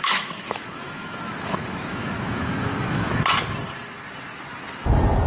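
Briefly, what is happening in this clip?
Softball bat hitting a softball.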